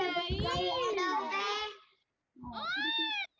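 Children's voices drawn out in long, wavering sung notes over a video call, followed near the end by a shorter note that rises and falls.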